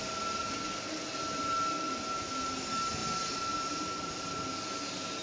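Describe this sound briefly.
Automatic screen printing and UV curing machine line running, with a steady rushing, fan-like noise and a steady high-pitched whine over it.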